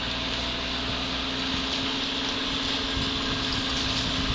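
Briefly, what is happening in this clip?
Fire-service four-wheel-drive vehicle driving slowly over a rough dirt trail: the cab rattles and knocks over the bumps, many short clicks.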